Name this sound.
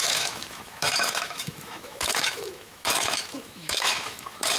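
hoe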